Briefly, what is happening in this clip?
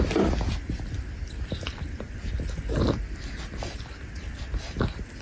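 A cat grooming itself, licking and nibbling its fur close to the microphone. Soft, irregular wet licking and nibbling clicks.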